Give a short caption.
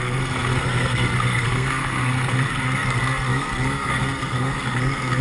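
Arctic Cat 2012 XF 800 snowmobile's two-stroke engine running through a Sno Stuff aftermarket silencer.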